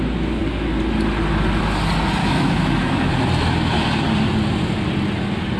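A motor vehicle's engine running steadily close by, a low, even hum over road noise.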